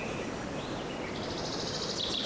Utena, Lithuania, soundscape with birdies
21 June 2012, 17:20